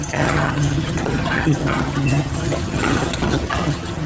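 Footsteps going up lecture-hall stairs amid scattered audience murmur, with a short falling vocal sound a little under two seconds in.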